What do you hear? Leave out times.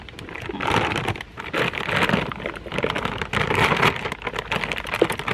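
A few faint clicks.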